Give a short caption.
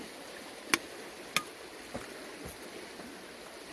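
Steady rushing noise of running water, like a nearby stream.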